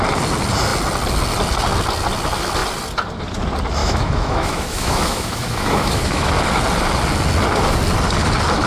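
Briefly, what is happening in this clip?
Commencal Supreme DH29 downhill mountain bike ridden fast down a dirt flow trail: tyres rolling and the bike rattling and knocking over bumps, with a continuous low rumble. The loudness rises and falls with the terrain all the way through.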